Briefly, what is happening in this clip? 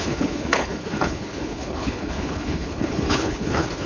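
TTC Bombardier Flexity Outlook low-floor streetcar rolling across the intersection's track crossing. It gives a steady low rumble with irregular sharp clacks as its wheels cross the rail joints and crossings.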